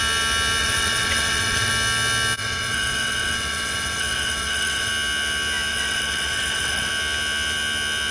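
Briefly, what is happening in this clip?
Cera+ Pro portable espresso machine's pump running with a steady hum and a thin high whine as it pressurises water through the coffee puck during the shot.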